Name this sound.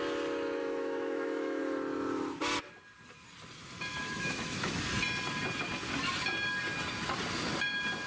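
steam locomotive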